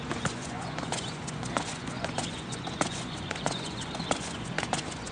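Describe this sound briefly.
Tennis shoes stepping and scuffing quickly on a hard court during a side-to-side crossover footwork drill.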